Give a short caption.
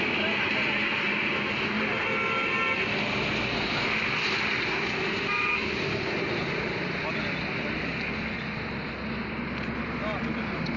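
Roadside street ambience: steady traffic noise mixed with the voices of a crowd.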